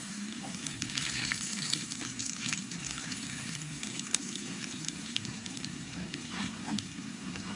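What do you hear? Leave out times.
Food sizzling in a cast-iron skillet over a campfire.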